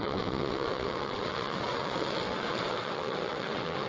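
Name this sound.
jet aircraft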